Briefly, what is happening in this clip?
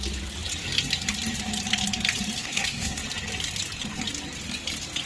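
Rainwater gushing and gurgling down a rooftop floor drain just cleared of the sack that blocked it, with rain and a pouring stream splashing on the flooded concrete.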